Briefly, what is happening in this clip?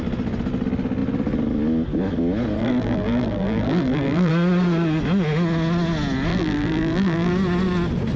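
KTM SX 125 two-stroke single-cylinder motocross engine revving up and down while being ridden, its pitch rising and falling again and again.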